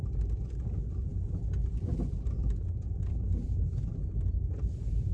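A car driving slowly over brick and stone paving, heard from inside the cabin: a steady low rumble of engine and tyres.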